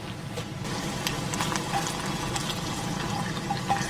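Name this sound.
frying food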